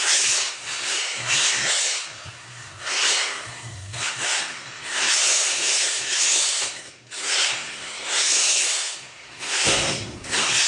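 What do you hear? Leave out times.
Brushless-powered Tamiya Hotshot RC buggy doing circles on a concrete floor.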